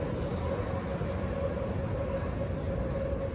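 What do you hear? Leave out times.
Chicago 'L' elevated train running over the street, mixed with city traffic rumble and a steady droning tone.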